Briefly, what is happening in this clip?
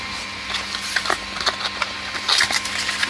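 Hands handling a cardboard box and the clear plastic blister tray inside it: rustling and crinkling of plastic and card.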